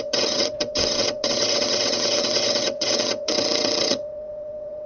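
LDG AT-1000ProII automatic antenna tuner's relays clicking rapidly through a tuning cycle, with a steady tone from the Icom IC-7300 transceiver keyed to transmit underneath. The clicking stops about four seconds in, when the tuner settles on a match, and the tone carries on alone.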